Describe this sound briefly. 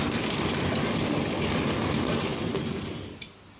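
Model railway freight wagons rolling along the track: a steady rumble with scattered sharp clicks.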